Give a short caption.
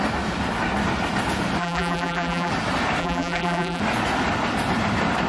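A passenger train's coaches roll past on the rails with a steady clickety-clack of wheels and rattling, the sound slowly fading as the train draws away.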